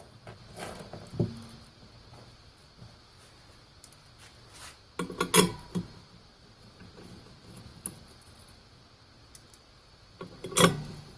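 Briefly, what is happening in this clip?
Small metal parts and hand tools clinking and clicking as they are handled at an e-bike hub motor's axle.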